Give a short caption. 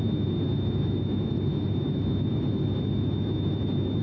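Cabin noise of a twin-engine turboprop airliner in flight: a steady low drone from the engines and propellers, with a constant thin high whine over it.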